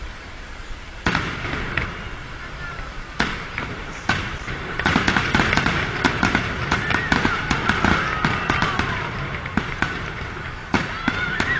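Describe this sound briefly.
Aerial firework shells bursting overhead: a few single bangs.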